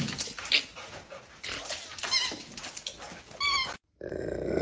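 A dog moving about on a tile floor, with scattered clicks and knocks and a couple of short, high, wavering whines. About four seconds in, a Rottweiler gives a loud, low, sustained growling grunt.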